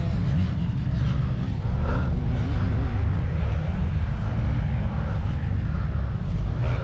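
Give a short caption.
Dirt bike engines running: a steady low drone with fast even pulsing and no break.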